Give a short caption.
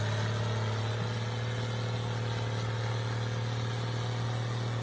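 A motor running with a steady low drone.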